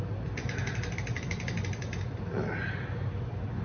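Stout poured from a can into a glass: a rapid run of fine crackling ticks for about two seconds, then a faint fizz as the head rises.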